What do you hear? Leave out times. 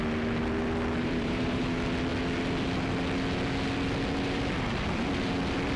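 Yamaha R1 inline-four engine accelerating hard.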